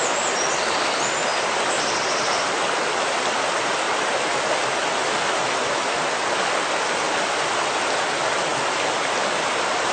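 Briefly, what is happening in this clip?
Steady rushing noise, with a few short groups of high chirps.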